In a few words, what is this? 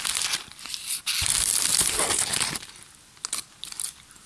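potato chips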